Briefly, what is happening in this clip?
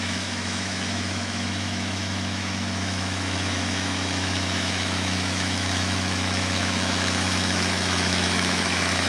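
Oliver 99 tractor engine running hard under load as it pulls a weight sled, a steady note that slowly climbs and grows louder.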